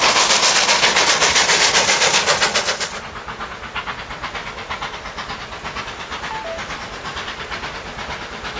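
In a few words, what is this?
steam train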